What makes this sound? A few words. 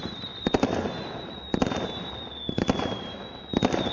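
firework barrage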